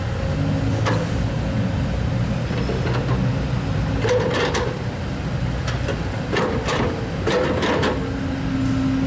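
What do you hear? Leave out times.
Kobelco hydraulic excavator digging soil: its diesel engine running steadily, the note rising and falling as the arm and bucket work.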